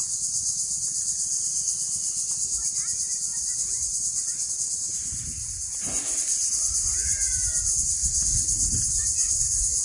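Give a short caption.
Steady, high-pitched insect chorus.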